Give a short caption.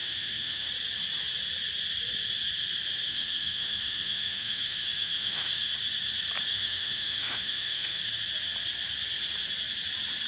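Steady, shrill chorus of insects.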